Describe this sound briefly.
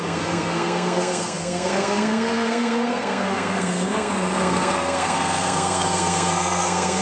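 Lancia Delta racing car's engine revving hard through the gears, its pitch climbing steeply and dropping back at each shift or lift, over and over as it drives the course. The sound jumps abruptly a few times where separate passages are joined.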